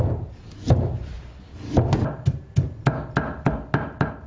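Cleaver chopping a carrot on a thick round wooden chopping block: two separate chops, then from about two seconds in a steady run of about ten quick chops, nearly four a second.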